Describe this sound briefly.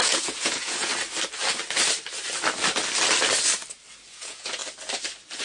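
Paper packaging rustling and crinkling as a wrapped book parcel is handled and lifted out of a subscription box.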